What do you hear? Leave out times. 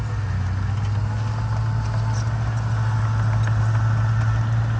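Crawler bulldozer's diesel engine running steadily under load as it pushes earth and rock.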